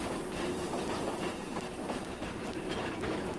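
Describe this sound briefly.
Steam train of the Bonhomie and Hattiesburg Southern Railway rolling past, its cars clicking over the rail joints.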